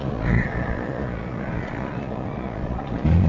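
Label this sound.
crow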